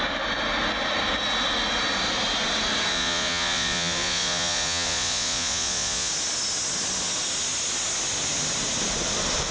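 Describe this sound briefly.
USAF C-17A Globemaster III's four turbofan engines running loud as the jet flies low overhead on landing approach with its gear down.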